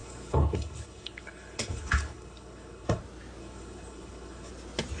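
Wooden spatula stirring and poking chicken and dumplings in a stainless-steel Instant Pot inner pot: about six sharp knocks of wood against the metal pot, the loudest about half a second in.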